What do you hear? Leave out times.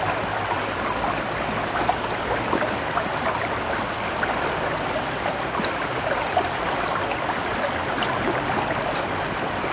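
Shallow rocky river running over stones: a steady rush of water.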